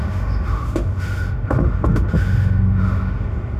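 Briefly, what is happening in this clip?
A person breathing hard through a workout circuit.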